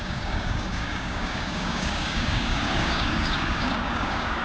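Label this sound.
car engine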